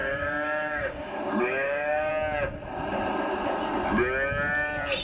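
Cattle mooing: three long calls, each rising then falling in pitch, the first two close together and the third after a short pause.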